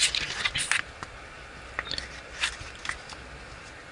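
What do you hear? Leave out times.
Pages of a paper CD booklet being turned and handled, with short papery rustles in clusters.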